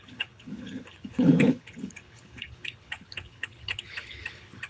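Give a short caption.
A cat eating from a bowl of cereal.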